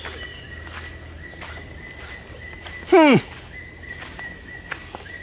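Insects droning steadily, with faint scattered clicks such as footsteps on dry ground. About three seconds in comes one short, loud voice sound from a person, falling quickly in pitch.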